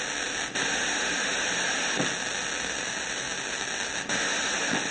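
Steady FM radio static from the iBell Castor FM660BT's speakers: an even hiss while the set is tuned between stations.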